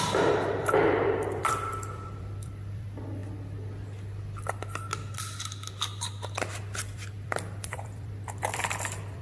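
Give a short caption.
A plastic candy-dispenser tube being handled and pulled apart.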